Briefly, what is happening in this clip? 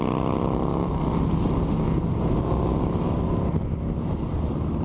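Cruiser motorcycle running at road speed in a group of motorcycles, its engine sound mixed with wind rush.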